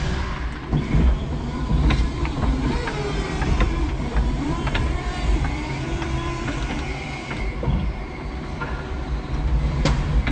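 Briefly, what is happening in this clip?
Electric motors of a 5-ton electric forklift whining, rising and falling in pitch over a steady low hum as it works and drives, with a few sharp clicks and knocks.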